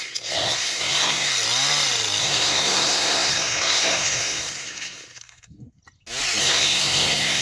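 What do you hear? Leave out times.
Two-stroke Husqvarna chainsaw cutting through a large log.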